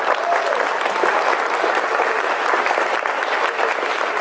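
Audience applauding: many hands clapping at a steady level throughout.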